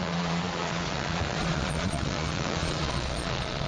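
Diesel locomotive engines running steadily, heard as a low drone whose pitch drops slightly partway through.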